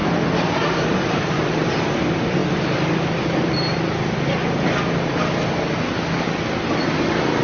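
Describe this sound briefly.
Heavy road traffic with diesel truck engines running.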